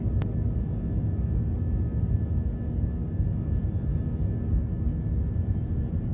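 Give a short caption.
Steady low rumble of a jet airliner's engines and airframe, heard from inside the cabin over the wing while the plane taxis, with a faint thin whine held throughout.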